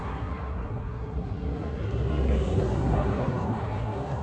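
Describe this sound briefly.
Heavy trucks driving past on a road.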